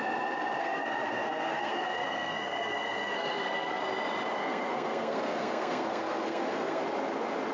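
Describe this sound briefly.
JR East E231 series 1000 electric commuter train rolling in to stop at a station platform: steady wheel-on-rail running noise as the cars pass close by.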